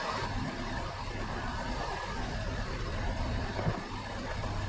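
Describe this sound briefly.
Chrysler minivan engine idling while the transmission is shifted in and out of gear.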